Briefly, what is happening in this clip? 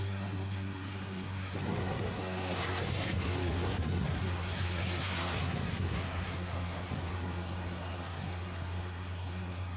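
Heavy rain falling on pavement.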